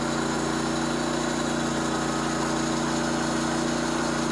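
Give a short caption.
Vallee Sawmills Green Monster Wide portable bandsaw mill running steadily as its engine-driven band blade cuts through a wide maple log. A constant engine hum sits over a hiss of cutting, with no starts or stops.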